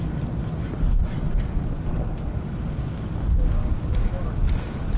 University of Colorado Boulder, Regent Drive, Boulder, CO, USA - Construct
February 2013